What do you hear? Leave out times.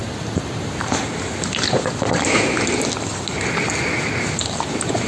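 A dog licking its lips and smacking its mouth: scattered soft wet clicks.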